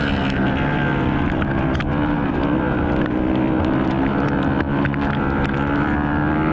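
Ice-racing motorcycle engine running hard at high revs, heard on board, its pitch drifting a little up and down, with scattered sharp clicks over it.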